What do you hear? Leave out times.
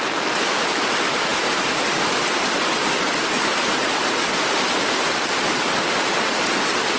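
Shallow river water flowing steadily over a stony bed.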